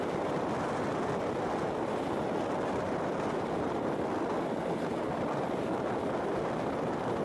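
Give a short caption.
EN57 electric multiple unit running at speed: a loud, steady rush of air and wheel-on-rail rolling noise.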